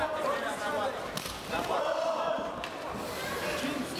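Several voices shouting excitedly over one another, with a single sharp thud about one and a half seconds in: a blow landing on a downed fighter in a bout that ends by knockout.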